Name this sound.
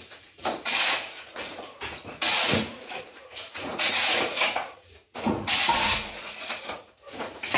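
rubble shoveling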